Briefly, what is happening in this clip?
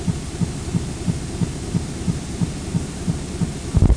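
Dead audio track of an old VHS tape transfer.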